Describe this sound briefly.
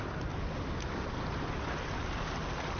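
Floodwater rushing and churning below an open dam spillway, a steady roar. Wind buffets the microphone.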